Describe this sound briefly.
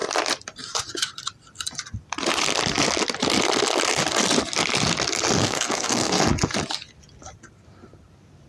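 Thin clear plastic packaging crinkling and rustling as hands work it, in three stretches of handling with short pauses between.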